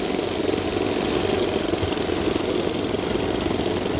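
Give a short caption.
The Dornier Do X model's twelve 10 cc OS engines running steadily on the ground while the model is held.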